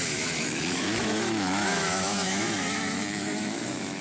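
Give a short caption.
Several motocross dirt bikes racing on a dirt track, their engines revving up and down in pitch as they accelerate out of corners and back off, several at once.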